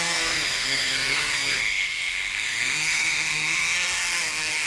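Battery-powered electric pencil sharpener running with a pencil pushed in, its small motor whining as the blade shaves the pencil. The sound shifts about two seconds in and stops abruptly near the end.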